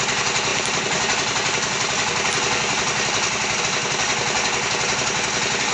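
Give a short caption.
Small engine driving a homemade pan-type cement mixer, running steadily with a fast, even pulse as its star-shaped paddle churns wet concrete mix in the steel drum.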